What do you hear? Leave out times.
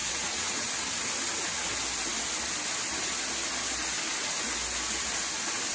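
Small stream water running steadily over rocks, an even, constant splashing flow.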